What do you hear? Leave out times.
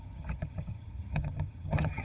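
City traffic rumble heard from a bicycle at a busy intersection, with scattered clicks and knocks.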